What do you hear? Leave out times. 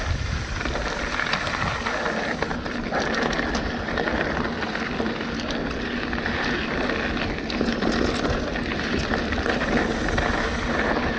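Trek Remedy mountain bike rolling down a dirt trail: tyres crunching over gravel and rock under steady wind noise on the microphone.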